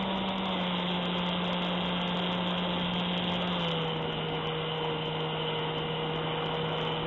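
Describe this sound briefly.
Bixler RC plane's electric motor and pusher propeller heard from the onboard camera: a loud, steady buzzing drone over a rush of wind noise. The pitch steps up and down several times as the throttle changes.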